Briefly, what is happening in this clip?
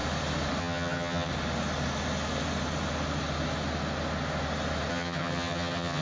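Terex RH170 hydraulic front-shovel mining excavator and the haul truck beside it running steadily while the shovel loads the truck, a continuous heavy diesel engine sound with a steady low hum.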